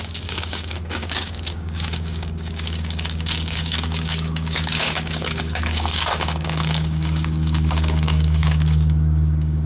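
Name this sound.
card pack wrapper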